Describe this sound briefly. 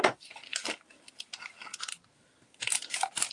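Cardstock pieces and craft dies being gathered up and moved aside by hand: irregular rustling and crinkling with light clicks, coming in a few short bunches.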